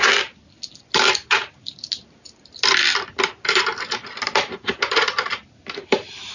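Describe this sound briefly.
Plastic LEGO bricks clicking and clattering as loose pieces are picked from the pile and pressed onto a base plate: scattered short clicks.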